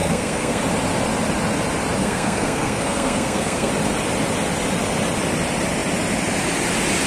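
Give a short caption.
Fast stream rushing over rocks and small cascades.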